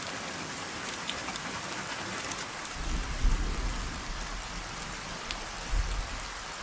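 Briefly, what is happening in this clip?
Steady rain falling in a thunderstorm.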